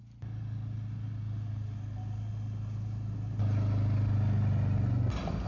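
Quad bike (ATV) engine running at a steady pitch, stepping up louder a little past halfway, then turning rougher and noisier near the end.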